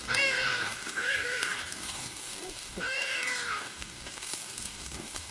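A goat bleating several times in short calls that rise and fall in pitch, over the crackle and sizzle of a wood fire grilling sausages.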